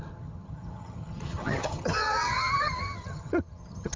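Overhead cast with a 13 ft carp rod: a rising whoosh about one and a half seconds in, followed by a wavering whine for about a second and a sharp click just before the end, over steady wind rumble on the microphone.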